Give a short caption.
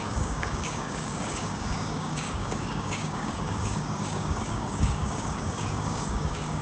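Steady, high-pitched insect trilling that pulses rapidly, over a low rumble of background noise, with a few brief knocks.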